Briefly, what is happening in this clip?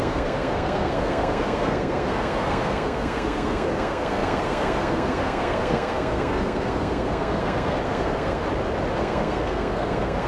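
Loud, steady wind rushing over the microphone in skydiving freefall.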